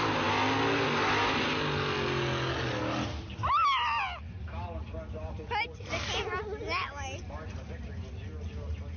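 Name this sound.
race car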